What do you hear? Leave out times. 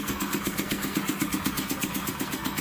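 A small engine idling steadily.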